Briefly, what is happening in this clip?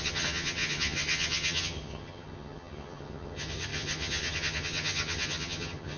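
A big flat brush laden with ink scratching across paper in quick, repeated hatching strokes.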